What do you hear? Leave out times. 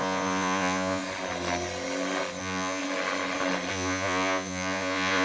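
Align T-Rex 500L electric RC helicopter spooling up.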